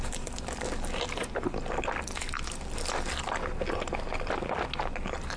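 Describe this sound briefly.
Close-miked chewing and biting of pepperoni pizza topped with cheesy alfredo pasta: a steady run of short mouth clicks and crunches.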